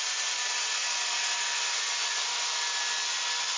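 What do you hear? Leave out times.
A handheld electric belt cutter grinding into a wooden log sculpture with a steady high whine.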